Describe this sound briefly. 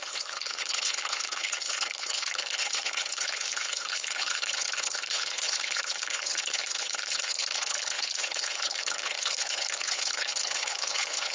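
A dog eating kibble soaked in liquid from a plastic bowl: wet slurping with many small clicks over a steady hiss.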